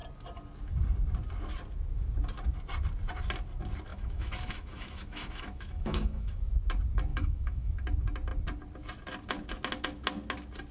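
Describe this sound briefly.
Stainless steel grill parts being handled and fitted together: scattered metal clicks, taps and clinks.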